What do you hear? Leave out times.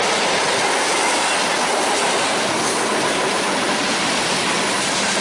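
Freight cars of a mixed freight train rolling past close by: a steady, loud rush of steel wheels on the rails that holds at the same level throughout.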